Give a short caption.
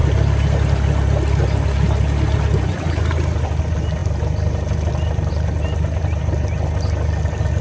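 Mercury outboard motor running steadily at a slow cruise, a low even hum.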